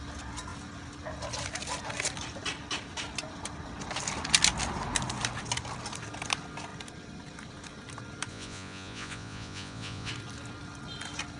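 Hands packing chunks of vegetable and leaves into a metal cooking pot around a whole chicken: scattered knocks, taps and scrapes against the metal, busiest about four to five seconds in.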